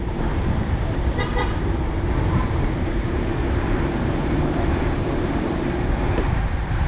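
Vehicle driving along a road: a steady engine drone with road and wind noise, and a short high-pitched sound about a second in.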